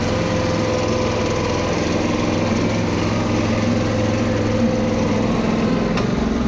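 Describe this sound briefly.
Small engine of a motorized feed cart running steadily as it travels along the feed alley, with a constant hum and whine.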